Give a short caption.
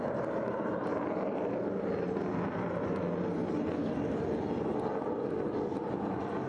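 Jet engines of the Blue Angels' F/A-18 Hornets flying in a four-plane diamond.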